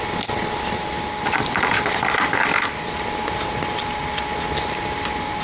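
Light plastic clicks and scrapes from a toy replica-cooking set being handled. There is one sharp click about three quarters of half a second in, then over a second of quick clicks and scrapes as water and dough powder are stirred in a small plastic cup, then scattered light taps, over a faint steady tone.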